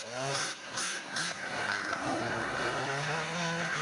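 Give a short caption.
Engines of 1/5-scale King Motor X2 petrol RC trucks, small two-stroke motors, revving up and down over and over as the trucks are driven hard. The pitch keeps rising and falling, with two engines often heard at once.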